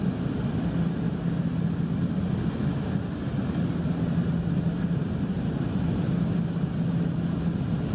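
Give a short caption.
Cabin noise of a de Havilland Canada DHC-6-300 Twin Otter in cruise: its two Pratt & Whitney PT6A-27 turboprops give a loud, steady drone.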